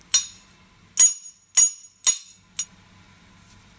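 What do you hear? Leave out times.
Steel combination spanner knocking on a rusted, seized nut and bolt.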